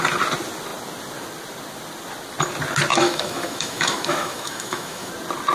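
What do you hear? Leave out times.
Soft scattered clicks and knocks from a concertina being handled close to the microphone.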